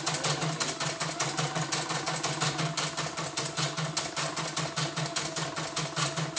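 CNY embroidery machine stitching a design: a rapid, even clatter of the needle over a low pulsing hum. It runs on without stopping, now that two sensors and the thread tension set have been replaced.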